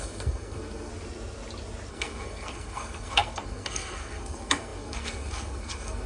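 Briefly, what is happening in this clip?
Food frying in a pan, sizzling softly, while a metal spoon stirs and turns it, clicking sharply against the pan a few times.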